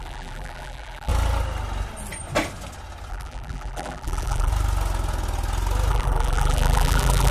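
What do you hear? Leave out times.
Tractor diesel engines running hard while hauling a loaded trolley through soft soil.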